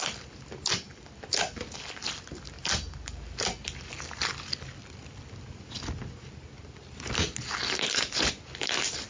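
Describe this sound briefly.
Glossy slime being squeezed, kneaded and stretched by hand: irregular clusters of sharp clicks and pops, with short lulls between the handfuls.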